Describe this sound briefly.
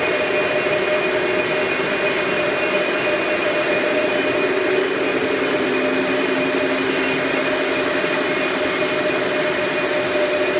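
A steady mechanical drone: an unbroken hum and hiss with a few held tones, the lower ones wavering slightly in pitch.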